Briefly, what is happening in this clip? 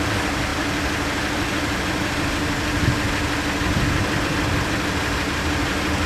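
Car engine idling steadily with a low hum.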